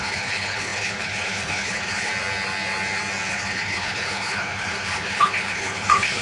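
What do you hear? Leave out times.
Electric hair clippers buzzing steadily as they cut short hair at the back of the head, the blade set to 0.5 with the lever closed.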